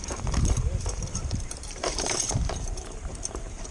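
Close handling sounds as a crappie is unhooked over a mesh fish basket: scattered clicks and knocks, the loudest about two seconds in, over a low rumble.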